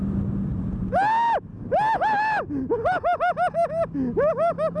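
Motorcyclist yelling in a high-pitched voice in alarm at buzzards in the road. After a steady hum of the motorcycle engine, a loud cry comes about a second in, then two more, then a run of quick repeated cries; the engine hum returns faintly near the end.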